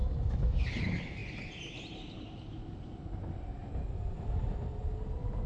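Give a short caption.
Electric go-kart driven at speed: the motor's whine rises and falls in pitch as it accelerates and brakes, over a steady rumble of the tyres on the smooth concrete floor. Several short, high tyre squeals come through the corners.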